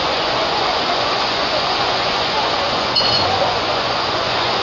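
Fountain jets arcing into a large pool, a steady rush and splash of falling water, with faint distant voices and a short high-pitched sound about three seconds in.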